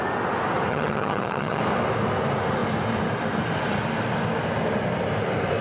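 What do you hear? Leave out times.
Jet airliner's engines at high power on a wet runway.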